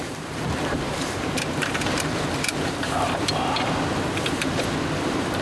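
Strong wind rushing and buffeting, growing louder about a second in as the wooden window of a hunting tower is opened, with scattered clicks and knocks from the frame being handled.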